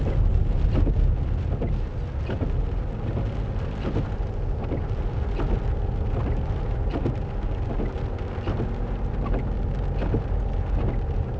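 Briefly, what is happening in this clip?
Land Rover Freelander 2 driving slowly on a wet road, heard inside the cabin: a steady low rumble of engine and tyres.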